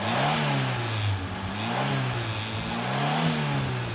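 Fiat car engine, warm, revved up and let back down three times in steady succession with the choke closed. Each time it picks up smoothly, running as it should without the stumble or loss of power it shows otherwise.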